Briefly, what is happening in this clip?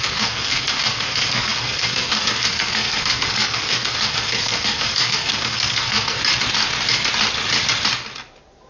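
Lego Technic mechanism running under motor power: plastic gears and beams clatter rapidly over a steady low motor hum.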